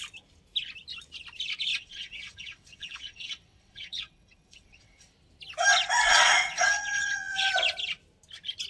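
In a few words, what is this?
rooster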